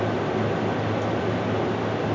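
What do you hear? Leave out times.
FANUC robot's MIG (gas metal arc) welding arc on steel.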